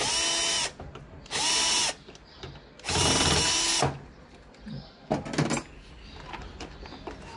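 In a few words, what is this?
power drill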